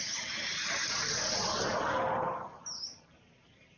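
Two short, high downward bird chirps, one at the start and one about three seconds in, over a loud rushing noise that swells for about three seconds and then cuts off sharply.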